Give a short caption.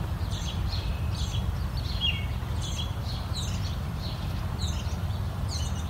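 Several small songbirds chirping and singing, many short, high calls and trills overlapping one another, over a steady low rumble.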